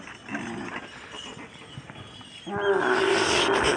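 A camel's loud, harsh, drawn-out call, lasting about a second and a half and starting about two and a half seconds in, after quieter sounds.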